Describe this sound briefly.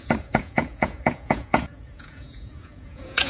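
Knife chopping a minced meat filling on a thick wooden chopping board: scattered single strokes.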